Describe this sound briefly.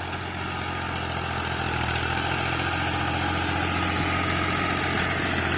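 Fiat Al-Ghazi tractor's diesel engine running steadily under load as it pulls a tine cultivator through ploughed soil.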